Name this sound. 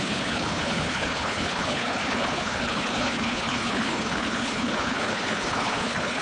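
freight train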